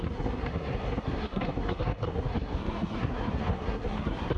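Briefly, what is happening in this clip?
Wind rushing over a camera mounted on the roof of a moving tractor-trailer's cab, over the steady engine and tyre noise of the truck at road speed.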